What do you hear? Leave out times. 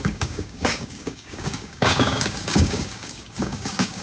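Cardboard boxes and packaging being handled and torn open: rustling, scraping and a few sharp knocks.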